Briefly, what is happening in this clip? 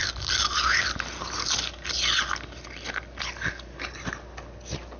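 Close-miked crunching and chewing of a mouthful of powdery ice eaten by the spoonful.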